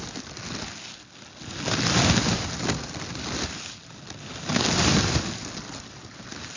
Plastic grocery bags
You could pretend this what ever you want. It could be fire crackling, a rock slide, walking through snow, an ocean… but it’s just a bunch of Safeway and Walmart grocery bags. Have fun
static, click